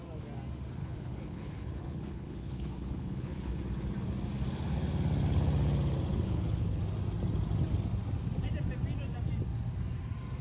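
Street traffic: a motor vehicle's engine running and passing, loudest about halfway through, with voices in the background.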